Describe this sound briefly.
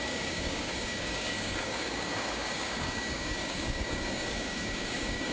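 High-velocity dog dryer (blaster) blowing on a Newfoundland's thick coat: a loud, steady rush of air over a high motor whine.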